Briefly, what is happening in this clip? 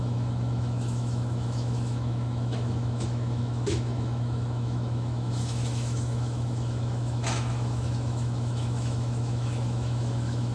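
Steady low hum of a microwave oven running, with a few sharp knocks now and then.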